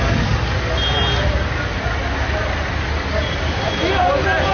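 A steady low rumble of vehicles, with indistinct voices of a crowd in the background.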